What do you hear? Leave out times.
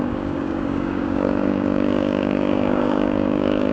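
Honda Beat 110 Fi scooter's single-cylinder engine running while riding, its note dipping and rising several times as the throttle is eased and opened, over a low rush of wind noise.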